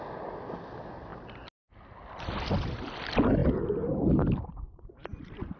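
Ocean surf sloshing around a camera at the water's surface. About one and a half seconds in, the sound cuts out briefly as a breaking wave swamps the camera. Loud churning of water follows until about four and a half seconds in, then it eases to lighter sloshing as the camera resurfaces.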